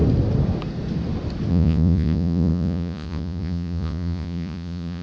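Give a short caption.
Thunder rumbling in long rolling swells over steady rain, with scattered sharp raindrop ticks close by.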